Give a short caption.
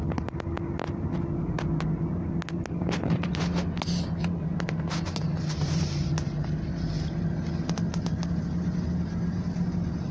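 Car driving along, heard from inside the cabin: a steady low engine hum and road rumble.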